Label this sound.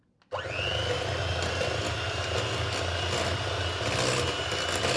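hand mixer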